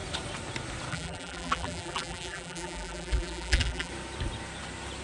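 Footsteps on a concrete path: a few dull thumps about three seconds in, with scattered light clicks over faint outdoor background.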